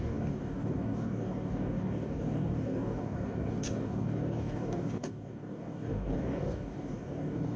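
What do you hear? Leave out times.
Jet ski engine idling with a steady low rumble.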